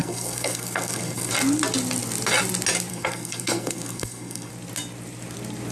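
Sliced garlic frying in hot used oil in a pan, sizzling steadily with scattered small pops and clicks. A steady low hum runs underneath.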